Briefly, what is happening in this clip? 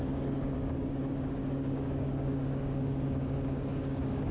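Inboard ski boat engine running at a steady towing speed, a constant drone with the rush of the wake and spray behind the hull.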